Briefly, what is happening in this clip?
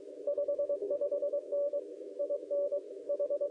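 Morse code (CW) on the 7 MHz amateur band from a portable shortwave transceiver: a steady tone near 600 Hz keyed on and off in dots and dashes, over the narrow band of hiss left by the radio's CW filter.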